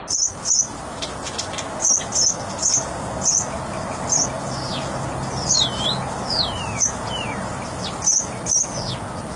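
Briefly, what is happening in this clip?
Birds chirping.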